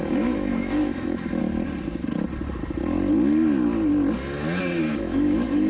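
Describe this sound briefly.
Kawasaki KX250XC dirt bike engine revving hard and dropping back again and again, its pitch rising and falling with each burst of throttle and each gear change as it is ridden around a motocross track.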